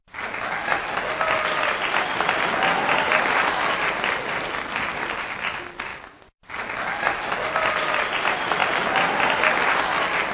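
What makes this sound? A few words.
crowd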